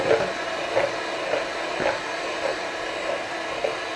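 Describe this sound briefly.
Electric hand mixer running steadily on its lowest speed.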